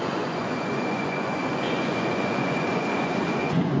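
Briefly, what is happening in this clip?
Tashkent metro train running, heard from inside the carriage: a steady rumble of wheels on rail.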